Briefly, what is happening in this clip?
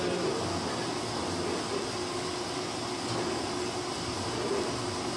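Cincinnati metal shaper running slowly, its ram stroking back and forth with a steady machine hum and a slow, regular low pulse.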